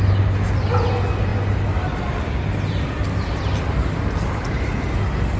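City street ambience: a steady low rumble of traffic, with a few faint, short animal calls falling in pitch about a second in and again around three seconds in.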